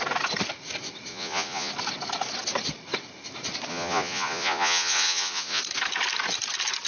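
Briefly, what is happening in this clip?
Light metal clicks and scraping as rusty bolts are fitted by hand into the exhaust manifold's heat shield.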